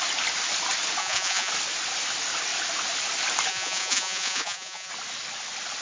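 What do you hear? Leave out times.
Shallow forest stream running and trickling steadily.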